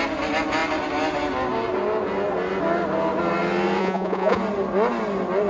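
Several loud engines of modified gang vehicles revving on a street. The pitch holds steady at first, then swings quickly up and down in repeated blips from about four seconds in.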